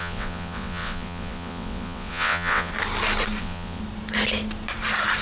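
Soft crinkling and rustling of a plastic pouch of collagen eye patches being handled as a patch is drawn out, in a few short bursts, the clearest about two and a half and four and a half seconds in, over a low steady hum.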